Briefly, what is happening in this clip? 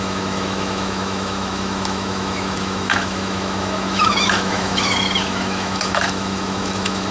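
Sharp metal clicks and knocks from hand tools on the engine's timing-belt end, three of them standing out.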